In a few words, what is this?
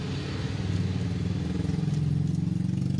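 vehicle engine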